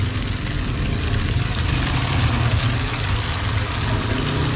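Vegetable fritters (bakwan) frying in hot oil in a wok, a steady sizzle, with a low steady hum underneath.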